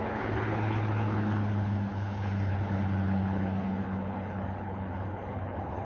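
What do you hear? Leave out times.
A motor vehicle on the road.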